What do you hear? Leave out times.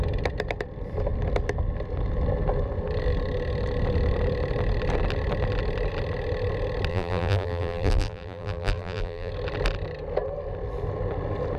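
Bicycle riding along a paved trail.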